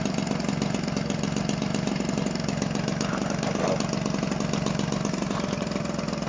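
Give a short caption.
Homelite 25cc two-stroke string-trimmer engine, converted for an RC airplane with an 18x6 propeller and a gutted Homelite 30cc muffler, hand-started by flipping the propeller.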